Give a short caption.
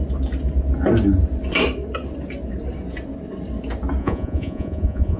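Chopsticks and a spoon clinking against bowls and a pot at a meal: a few sharp clicks.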